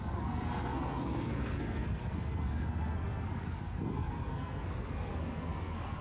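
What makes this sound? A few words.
engine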